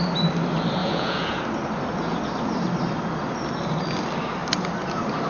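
A mastic gun squeezing out Tiger Seal sealant, with two sharp clicks of the gun near the end. Birds chirp faintly over a steady low hum.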